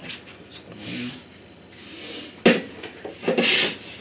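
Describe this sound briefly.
Rigid plastic vacuum pipes being handled and a cardboard box being rummaged through: rustling and scraping with scattered clicks.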